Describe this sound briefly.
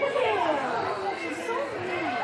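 Several people's voices chattering and calling at once, overlapping, too mixed to make out words, with one sharp knock late on.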